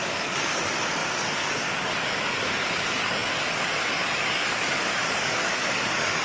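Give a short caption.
Small waterfall: white water rushing steadily over rocks.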